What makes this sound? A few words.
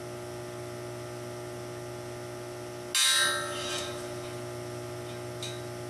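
metal clang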